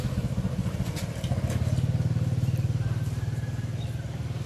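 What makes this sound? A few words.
engine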